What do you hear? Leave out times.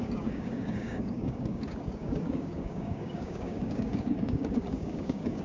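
Miniature railway train running along the track, its riding-car wheels giving a steady, dense rattle and clatter on the rails.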